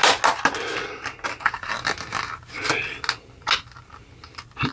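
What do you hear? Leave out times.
Clear plastic blister pack crackling and clicking as it is pried open and the card insert is slid out.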